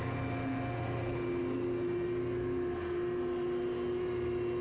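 Snowmobile engine held at high revs while the sled skims across open water, a steady high pitch that creeps slightly upward, with the hiss of spray from the track.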